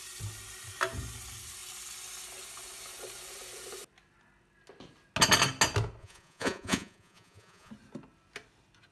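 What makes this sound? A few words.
kitchen sounds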